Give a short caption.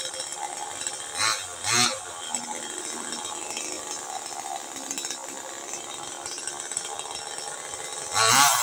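NW258 chainsaw running at a low, steady idle.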